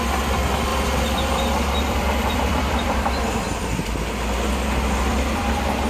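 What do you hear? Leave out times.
Heavy diesel earthmoving machinery running steadily under load, a deep engine drone with a wavering whine above it.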